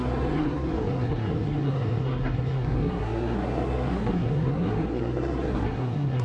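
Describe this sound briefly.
Polaris RZR side-by-side's engine under hard throttle.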